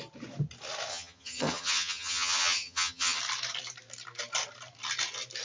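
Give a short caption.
Handling of a 50 amp range cord and its metal strain-relief connector: rustling of the cord with light metallic clinking and jingling, in irregular bursts.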